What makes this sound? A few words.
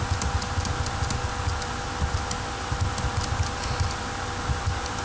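computer keyboard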